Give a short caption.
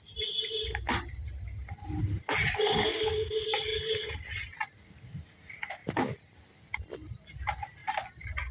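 Steel spoon stirring thick semolina batter in a steel plate, giving irregular light clicks and scrapes against the metal, with soft handling noise.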